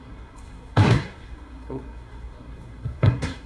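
Knocks from handling a turntable's tonearm as the stylus is set down on a vinyl record: one loud thump about a second in, then a quick pair of knocks near the end.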